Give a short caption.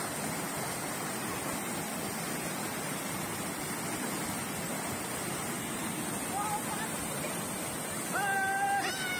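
Small waterfall pouring over rock into a shallow pool and crashing onto people standing under it: a steady, unbroken rushing of water.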